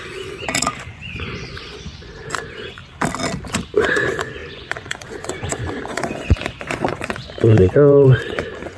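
A small clear plastic packet of peanuts crinkling and rustling in the hands, with scattered light clicks, as the peanuts are shaken out onto a trail meal. A man's voice gives a short hum a little before the end, and faint bird chirps come through now and then.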